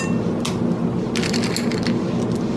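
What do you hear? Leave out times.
A few light, scattered glass clinks and taps as glass bowls are handled while chocolate chips are laid into a glass trifle bowl. Some clinks ring briefly. A faint steady low hum runs underneath.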